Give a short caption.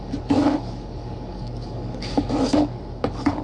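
Chef's knife slicing an orange bell pepper into strips on a cutting board.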